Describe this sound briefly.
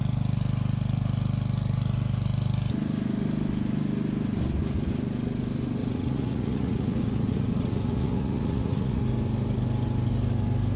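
A two-stage snowblower's small engine runs steadily while clearing snow. Its note shifts in steps a few times.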